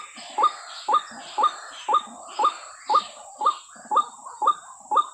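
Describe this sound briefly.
White-breasted waterhen (ruak-ruak) calling.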